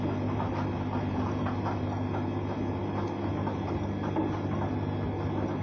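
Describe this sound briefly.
Arçelik front-loading washing machine turning its drum during the wash: a steady motor hum with scattered clicks and knocks from the tumbling wet laundry.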